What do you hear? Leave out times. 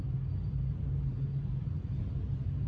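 A steady low rumble and hum of background noise, even throughout, with no distinct events.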